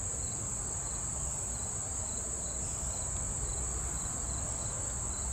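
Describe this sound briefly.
Insects trilling in a steady, high, unbroken drone.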